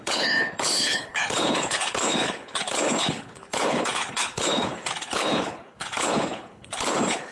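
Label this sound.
pistol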